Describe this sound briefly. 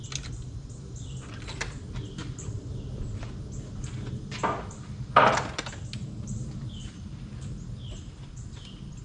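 Hand ratchet clicking and metal tools clinking in a car's engine bay during spark plug work, over a steady low hum.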